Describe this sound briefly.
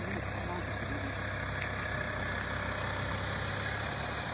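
An engine idling steadily: a constant low hum under an even hiss.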